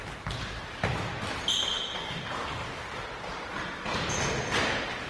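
Indoor football in a reverberant sports hall: the ball is kicked and bounces on the hard floor with several echoing thuds, and shoes squeak on the floor, one clear squeak about one and a half seconds in and a shorter, higher one near the end.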